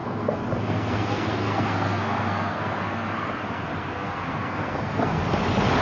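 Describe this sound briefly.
Fire engine passing on the road.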